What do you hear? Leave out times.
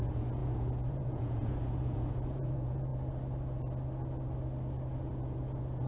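Military wrecker truck's diesel engine running steadily while its crane boom drags and shifts a steel boat hull, the drone swelling slightly a few times.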